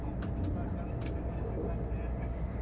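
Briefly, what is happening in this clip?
Train running on its rails, a steady low rumble heard from inside the carriage, with scattered clicks.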